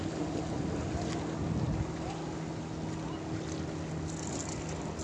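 Steady hum of a motorboat engine running, with wind buffeting the microphone and a few faint ticks about four and a half seconds in.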